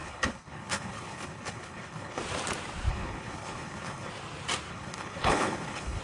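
Machete blows chopping into banana plant stalks: a handful of separate sharp cuts a second or two apart, the loudest about five seconds in.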